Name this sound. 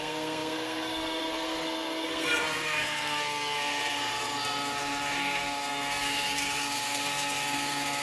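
thickness planer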